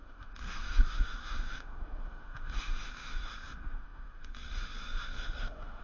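Penn Senator conventional reel being cranked in spurts, its clicker buzzing three times for a little over a second each, about two seconds apart, as line is gained on a hooked goliath grouper. Wind rumble on the microphone underneath.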